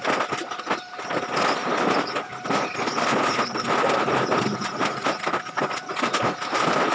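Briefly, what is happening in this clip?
Sacks of plastic scrap rustling and crackling as they are handled and thrown up into a truck, with irregular knocks, over a steady high-pitched hum.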